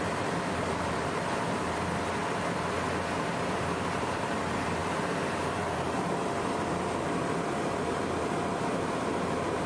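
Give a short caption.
Refrigeration condensing unit with a Tecumseh hermetic compressor, running R22, runs with a steady hum while pumping the system down.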